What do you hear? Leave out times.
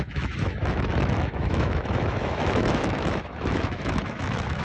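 Wind buffeting the phone's microphone.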